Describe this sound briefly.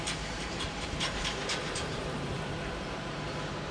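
Construction-site noise: a steady hum of machinery and engines.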